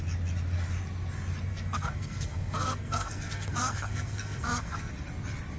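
Domestic ducks quacking, four short quacks about a second apart starting about one and a half seconds in, over a steady low hum.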